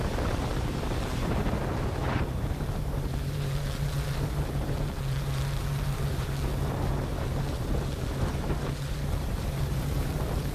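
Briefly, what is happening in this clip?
Yuneec Q500 quadcopter's motors and propellers humming steadily in flight, under a rush of wind on the microphone.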